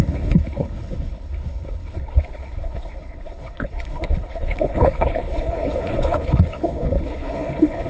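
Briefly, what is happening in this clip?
Muffled underwater sound picked up by a submerged camera: irregular low rumbling of water moving around it, with a few sharp knocks.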